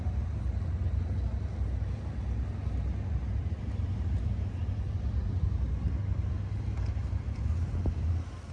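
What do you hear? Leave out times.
Outdoor city ambience beside a busy street: a steady low rumble, heaviest in the bass, with a light wash of traffic noise above it.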